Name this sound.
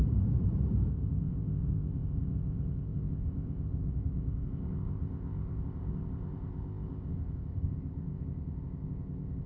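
airliner cabin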